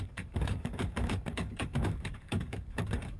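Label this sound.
knocking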